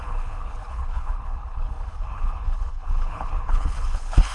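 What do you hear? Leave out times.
Low, gusty wind noise buffeting the microphone.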